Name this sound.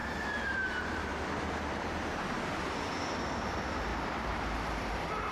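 police siren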